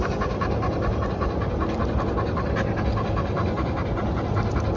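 A white mixed-breed dog panting rapidly and evenly close to the microphone, about four to five breaths a second.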